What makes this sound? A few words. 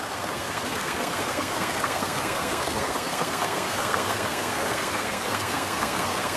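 stream sound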